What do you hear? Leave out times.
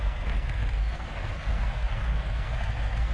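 Mountain-bike tyres rolling over a gravel road in a pack of riders, a steady gritty hiss, over a constant low rumble of wind and vibration on the bike-mounted camera's microphone.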